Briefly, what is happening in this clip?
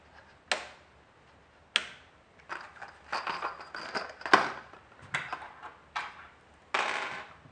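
Workshop vacuum cleaner running, sucking up drilling dust from the bench.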